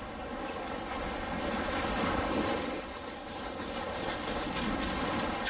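Shallow surf washing over sand around the feet, with wind buffeting the microphone: a steady rushing noise with a low rumble, swelling a little in the middle.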